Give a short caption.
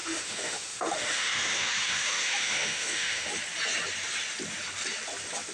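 Onion-tomato masala with spices sizzling as it fries in oil in a kadhai while a wooden spatula stirs and scrapes it, with frequent sharp knocks of the spatula against the pan.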